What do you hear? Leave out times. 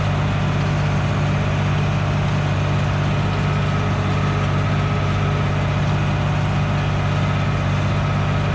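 Fendt Favorit 611 LSA's six-cylinder diesel engine running steadily under load while pulling a seed drill, heard from inside the cab.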